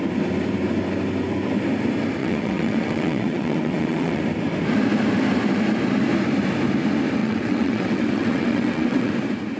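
A car driving on a paved road, heard from inside the cabin: steady engine and tyre noise with a low hum.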